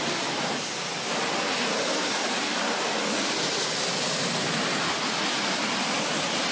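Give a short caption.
Pressure washer spraying a high-pressure jet of water against a wall: a loud, steady hiss of spray.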